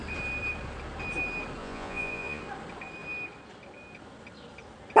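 Reversing alarm of a Volkswagen delivery truck beeping about once a second over a low engine rumble. After about three and a half seconds the beeps turn faint and short, and a sharp knock comes near the end.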